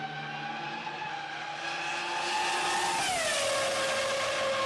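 Racing car engine at high revs: its note climbs slightly, then drops sharply about three seconds in and holds at a lower pitch.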